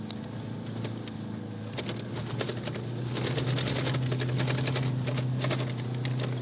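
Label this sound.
4x4 engine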